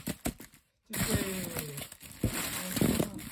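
Plastic candy wrappers crinkling and rustling as hands dig through a pile of fun-size candy bars and packets, with a short break about half a second in.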